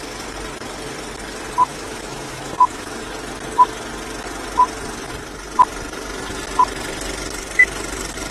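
Film-leader countdown beeps: six short beeps at one pitch, exactly a second apart, then a higher final beep, over a faint steady hiss.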